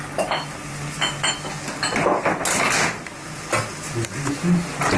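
Washing up at a kitchen sink: scattered clinks and knocks of glasses and dishes, with a denser noisy stretch about two to three seconds in.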